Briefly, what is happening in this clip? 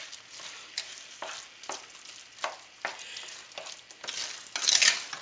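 A spoon stirring and mashing thick sweet potato mixture in a stainless steel pot, with repeated scrapes and clinks against the pot over a steady hiss.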